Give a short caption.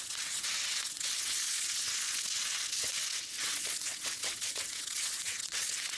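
Rice frying in a wok-style pan over a wood fire, a steady sizzle with a metal ladle scraping and clicking against the pan as it is stirred and tossed.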